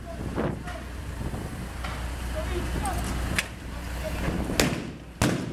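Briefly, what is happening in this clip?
A string of about ten sharp bangs and cracks, spread unevenly, from a riot-police clash, over a steady low engine hum from a police armoured vehicle running nearby.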